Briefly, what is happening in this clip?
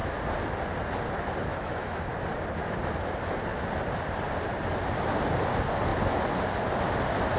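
Daihatsu Feroza 4x4 driving along a dirt road.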